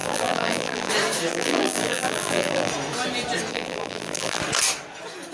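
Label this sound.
Christmas cracker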